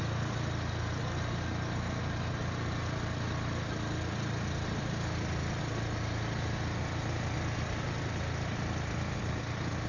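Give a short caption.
ATV engine running at a steady pace while riding along a trail, a constant low drone with no marked revving.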